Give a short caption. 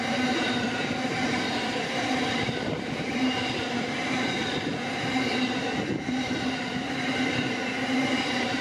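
Loaded coal train's hopper wagons rolling past at speed: a continuous rumble and clatter of wheels on the rails, with a steady ringing tone held over it.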